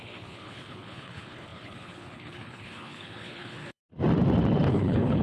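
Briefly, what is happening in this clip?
Small single-cylinder Honda motorcycle engine running steadily.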